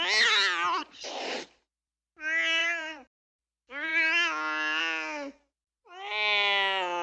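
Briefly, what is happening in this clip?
Recorded cat calls played back from a cat-sounds phone app: a wavering yowl.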